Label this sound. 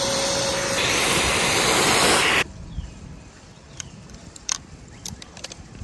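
vacuum cleaner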